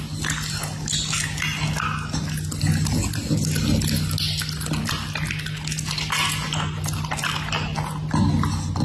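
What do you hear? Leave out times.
A pit bull-type dog licking and chewing raw meat close to the microphone: a run of wet smacks and sharp clicks of its jaws and tongue, over a steady low hum.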